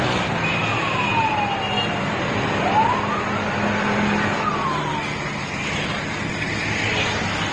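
A distant siren wailing, its pitch sliding down, then up, then down again, over a steady background hum.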